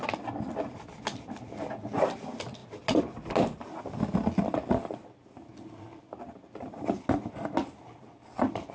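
Cardboard shipping box being opened by hand: flaps pulled back and handled, with rustling and irregular sharp knocks and clicks, the loudest about two and a half seconds in and again near the end.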